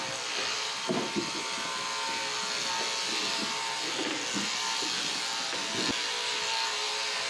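Sheep-shearing handpieces buzzing steadily as fleece is cut off the sheep, with a couple of sharp knocks about a second in.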